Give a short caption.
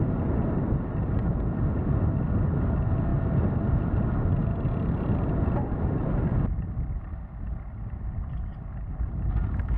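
Wind rushing over the microphone of a moving, bike-mounted action camera, with road noise under it.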